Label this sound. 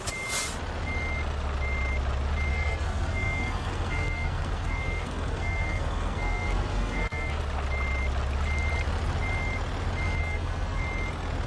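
reversing alarm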